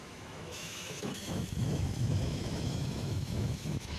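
Laser saw-segment welding machine welding a diamond segment onto a saw blade core: a steady hiss that starts about half a second in and eases off near the end, over a lower machine noise.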